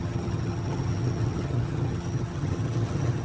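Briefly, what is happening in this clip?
Cabin sound of a De Havilland Canada Dash 8 Q400 turboprop on approach: its propellers make a steady, loud low drone under a constant rush of engine and air noise, with a faint high whine above it.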